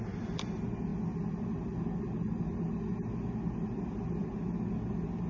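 Steady low hum and rumble inside the Mazda CX-9's cabin, with one sharp click about half a second in.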